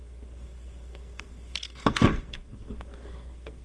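Wire cutters snipping thin 24-gauge copper wire: a couple of sharp clicks just before one and a half seconds in, followed at once by a louder, duller knock, with faint handling clicks around them.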